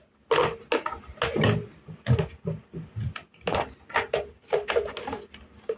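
Hard parts clicking and knocking against each other and the thick plastic jar as a used ceramic-cutting disc is fitted by hand onto an angle grinder's spindle inside the jar. It is an irregular run of sharp clicks and taps, the loudest under half a second in.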